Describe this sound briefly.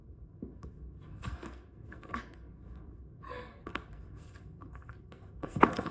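Bengal cats batting and pouncing on wooden silvervine sticks on a hardwood floor.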